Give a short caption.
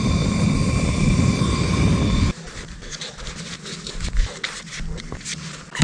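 Electric heat gun running with a steady blowing whir while shrinking heat-shrink tubing over wire splices.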